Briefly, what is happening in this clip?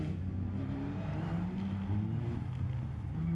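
Mitsubishi Lancer Evolution rally car's turbocharged four-cylinder engine revving hard on dirt, its pitch climbing and dropping repeatedly as the driver works the throttle and gears through the corners.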